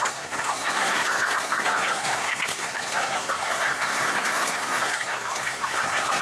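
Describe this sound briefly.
A large flock of caged white laying hens squawking and cackling in alarm, spooked by someone walking close past their cages. The din swells and fades in several waves.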